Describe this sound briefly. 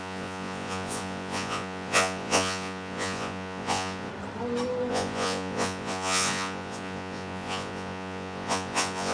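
Spatula scraping and clinking against a frying pan as a stir-fry is stirred: irregular scrapes and taps over a low sizzle.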